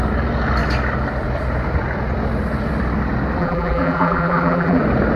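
Class 37 diesel locomotives' English Electric V12 engines heard as the train moves away down the line: a steady, low engine drone with a rumble.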